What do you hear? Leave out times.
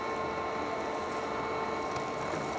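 Antminer S9 bitcoin miner's cooling fans running steadily, a constant whirring rush with a few steady tones in it, exhausting through fan shrouds into flexible foil ducting.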